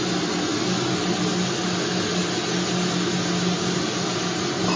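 Steady kitchen noise at the gas stove where masala is cooking in an iron kadai: an even rushing hiss with a faint low hum underneath.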